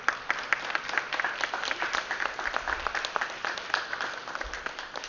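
Spectators applauding, a round of clapping with single claps standing out, which cuts off suddenly at the end.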